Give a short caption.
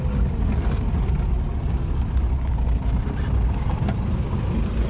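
Car engine and road rumble heard from inside the cabin as the car drives along a rough dirt lane, with occasional clicks and rattles.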